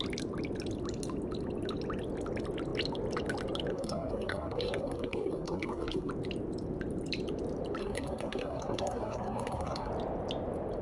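Water pouring out of a tipped drinking glass: a steady low rush with many small drips and splashes spattering over it, which thin out near the end.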